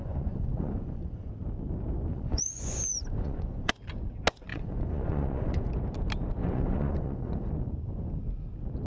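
Wind buffeting the microphone throughout. About two and a half seconds in, one short high blast on a gundog whistle, then two shotgun shots about half a second apart, followed by a few small clicks.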